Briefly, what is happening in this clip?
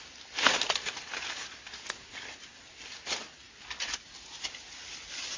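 Irregular rustling and crinkling from something being handled.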